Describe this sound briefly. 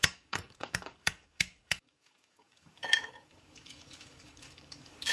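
Walnuts and hazelnuts being cracked open on a wooden stump, a run of sharp knocks coming in quick clusters.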